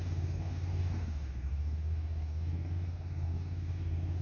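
ATV engine running steadily at low speed with a steady low note and a brief dip about one and a half seconds in, as it tows a wooden sheep corral by rope.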